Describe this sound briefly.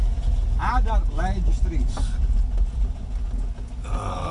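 Vintage Fiat car's engine running with a deep, steady rumble heard inside the cabin while driving slowly.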